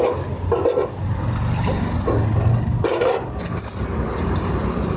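Road traffic: a motor vehicle's engine running close by, a low steady hum that swells about two seconds in, with a few light clinks of steel utensils.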